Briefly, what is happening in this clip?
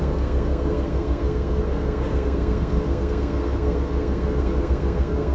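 Inside the cabin of a 2006 Orion VII low-floor transit bus: its Cummins ISL9 diesel and Allison automatic drivetrain running steadily, a constant low drone with a steady hum over it. A few faint clicks come through.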